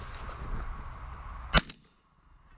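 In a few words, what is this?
shotgun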